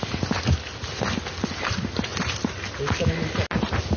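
Footsteps of people walking on a wet, muddy forest trail strewn with leaves and roots: an uneven run of soft steps.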